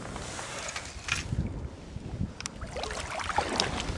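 Wind buffeting the microphone over a flowing river, with a few short splashes and scrapes of wading into the shallows over river stones.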